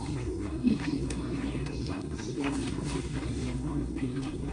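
Close-miked wet chewing of baby octopus in spicy sauce: soft, irregular mouth clicks and squelches, over a steady low hum.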